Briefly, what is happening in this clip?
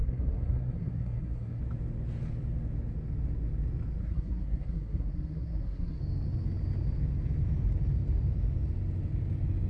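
An engine running steadily under a heavy low rumble.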